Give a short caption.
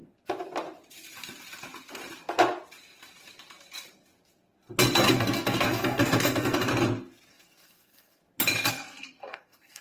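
Dishwashing clatter: plates, glass and steel bowls clinking and scraping against one another.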